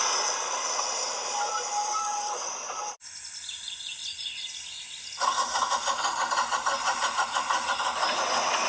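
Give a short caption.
Model trains running on layouts: the rattle of a model trolley rolling along its track.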